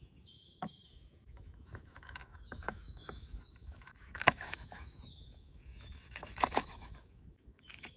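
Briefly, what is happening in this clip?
Woodland ambience: a steady high insect buzz and scattered bird chirps, with irregular sharp knocks and clicks as a plate, knife, skewer and cutting board are handled on a table of wooden poles.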